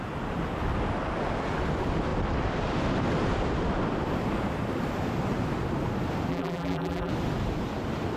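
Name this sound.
rapid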